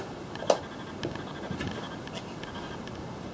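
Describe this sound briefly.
Steady hum of the ventilation and machinery in a small ferry cabin.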